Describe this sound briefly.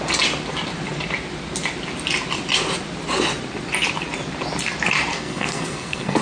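A person eating spicy-tuna bibim udon with chopsticks from a plastic tray: faint chewing and mouth sounds with many small clicks and taps.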